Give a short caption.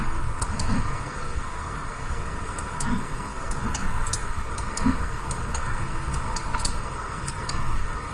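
Computer mouse clicking at irregular intervals as cut points are placed one by one, over a steady background hum.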